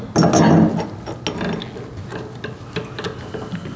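Metal valve parts being handled: the bonnet set and shifted on the dump valve's body, with a louder clatter of clicks about half a second in, then scattered lighter metal ticks.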